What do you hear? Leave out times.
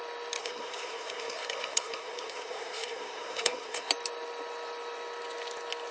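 Light, scattered taps and clicks of wooden chopsticks and a wooden spoon against a stainless steel pot and a bowl as ramen noodles are lifted and served, a few at a time with gaps between, over a faint steady hum.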